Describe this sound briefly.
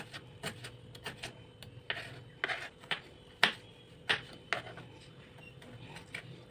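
Kitchen knife chopping tomatoes on a wooden cutting board.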